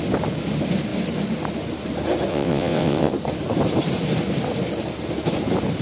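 Passenger train running along the track heard from an open carriage window: a steady rumble of wheels on rail with scattered clicks and clatter.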